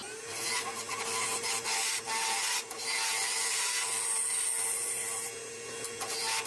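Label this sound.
wood lathe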